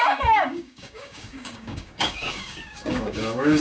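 A woman's high-pitched squeal, then a quieter stretch of rustling with a sharp click about two seconds in, and voices rising again near the end.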